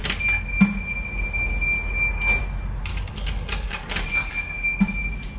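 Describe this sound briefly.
Coins fed one after another into a self-serve car wash coin box, clicking and clinking through the coin mechanism in two quick runs.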